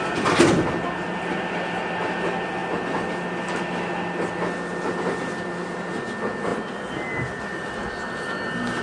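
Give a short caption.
Interior running sound of a JR E233-series electric train.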